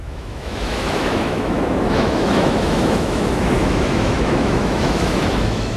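Ocean surf breaking and rushing over a flat rock shelf, swelling about half a second in and easing near the end, with a low wind rumble underneath.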